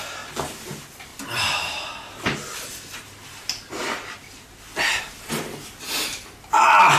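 People breathing hard and sniffing in short, irregular breaths about once a second, sucking air against the burn of very spicy noodles, with one louder voiced breath near the end.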